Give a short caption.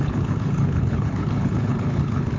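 Boat motor running steadily at low speed.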